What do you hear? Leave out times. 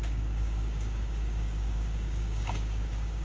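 Komatsu hydraulic excavator's diesel engine idling with a steady low drone.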